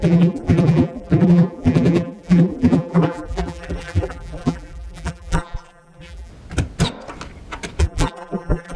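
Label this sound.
stair tread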